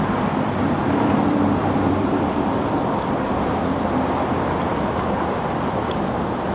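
Steady road traffic noise from cars on the adjacent street, with a couple of light clicks of a fork against the plate.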